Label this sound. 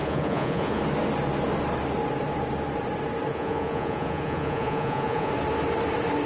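passenger train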